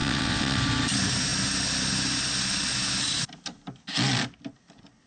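Electric drill running steadily as a twist bit bores a screw hole through a wooden panel, its tone shifting about a second in, then stopping after about three and a half seconds. A brief whir of a cordless drill/driver follows about a second later.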